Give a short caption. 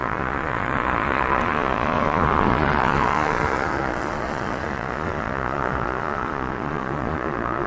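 Road traffic: cars passing one after another, a steady rush of tyre and engine noise.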